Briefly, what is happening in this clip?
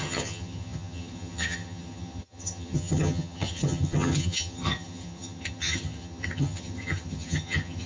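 Metal parts of a pressure washer being handled and taken apart by hand on a metal workbench: irregular clinks, clicks and knocks, in short clusters with pauses between.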